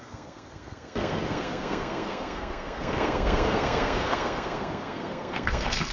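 Waves washing and splashing among shoreline boulders, with wind buffeting the microphone. The sound jumps abruptly louder about a second in, and a few sharp knocks come near the end.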